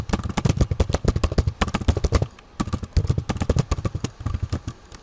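Typing on a computer keyboard: rapid keystrokes in quick runs, with brief pauses a little before halfway and near the end.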